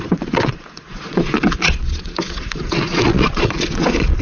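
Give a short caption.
Irregular handling noises: sharp clicks and knocks scattered throughout, with scraping and rustling between them and no motor running.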